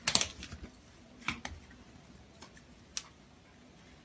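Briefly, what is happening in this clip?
Hairless cats scuffling by a wooden door: faint scattered taps and clicks of paws.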